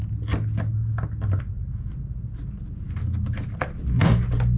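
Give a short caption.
Aviation tin snips cutting through the plastic rear fender of a Honda CRF450RL: a run of irregular crunching snips.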